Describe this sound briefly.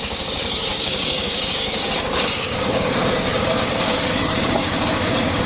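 Homemade circular sawmill running steadily, its large blade spinning and sawing through a mahogany log, with a constant machine hum under the noise of the cut.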